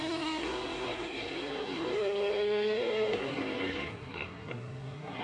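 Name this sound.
car exhaust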